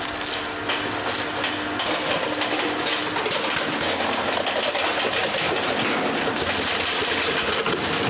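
Electric stainless-steel kitchen machine running, with a steady motor hum under a fast, continuous rattling clatter.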